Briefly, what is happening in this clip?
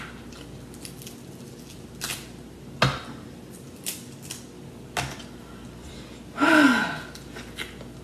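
Crab leg shells cracking and snapping, a handful of separate sharp cracks as the legs are broken apart by gloved hands to pick out the meat.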